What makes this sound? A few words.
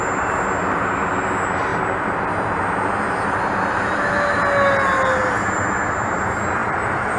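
RC airplane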